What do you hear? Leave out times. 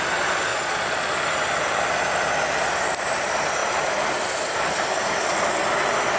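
KamAZ-55111 dump truck's V8 diesel running while it tips its body, with a steady mechanical whine over the engine. The noise eases off and a few sharp clicks come through.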